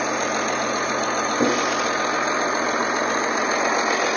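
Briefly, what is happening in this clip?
Mitsubishi Fuso truck diesel engine, used to power a sawmill, running steadily.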